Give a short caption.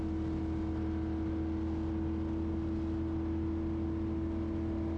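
Donzi 18 speedboat's NASCAR V8 engine running hard under way.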